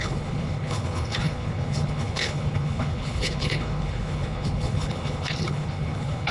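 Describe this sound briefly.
Vegetable peeler scraping strips of skin off a raw green plantain in quick, irregular strokes.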